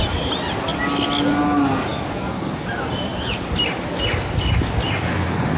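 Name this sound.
cow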